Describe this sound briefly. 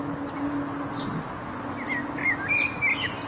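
Male common blackbird singing.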